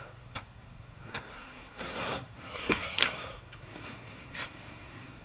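Light clicks, knocks and a short scrape of wooden parts and nails being handled and lined up on a workbench, with the sharpest clicks about three seconds in, over a low steady hum.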